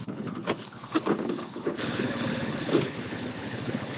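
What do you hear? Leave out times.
Dirt bike engine running on a rocky trail, its pitch shifting with the throttle.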